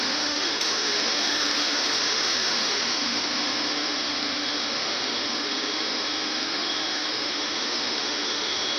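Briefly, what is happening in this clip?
Loud steady running noise of a chemical tanker's engine room machinery, with a thin steady high whine through it.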